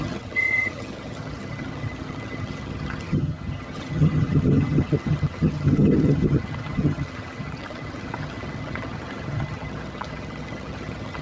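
Car engine idling, heard from inside the vehicle, as a steady low hum. A short high beep sounds about half a second in. Midway there is a cluster of rough, crackly bursts lasting about three seconds.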